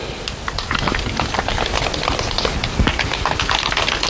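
A small group of people clapping: scattered, uneven hand claps that start faint and thicken about a second in.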